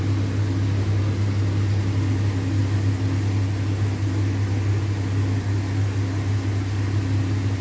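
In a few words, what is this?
food sizzling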